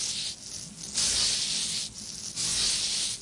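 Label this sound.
sand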